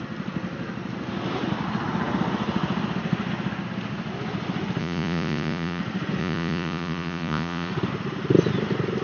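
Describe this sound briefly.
Small-capacity motorcycle engine running steadily under way, its note swelling and easing a little.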